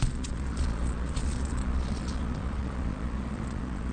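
A steady low rumble of wind on the microphone, with scattered short crackles and rustles of grass and soil being handled by hand.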